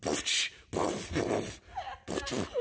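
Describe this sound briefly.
A person laughing: three breathy bursts of laughter.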